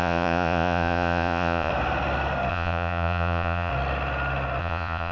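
Belarus tractor's diesel engine running steadily under heavy load, with a low drone and a faint whine above it, as it hauls an overloaded sugarcane trolley.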